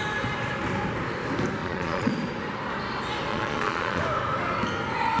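Basketball bouncing on a hardwood gym floor during play, with scattered voices and crowd chatter echoing in the gym.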